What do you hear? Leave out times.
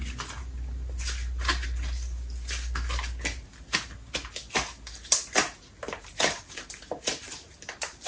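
Slime being squeezed and stretched by hand, giving quiet, irregular sticky clicks and pops.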